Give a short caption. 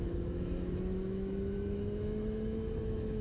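2008 Yamaha R1's 998 cc inline-four engine at racing speed, its note rising and falling again and again through gear changes and corners, under heavy wind rumble on the microphone.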